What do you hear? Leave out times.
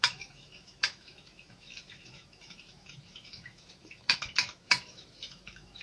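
Spoons stirring glue and red colouring in glass bowls, clinking and scraping against the glass in quick, irregular ticks.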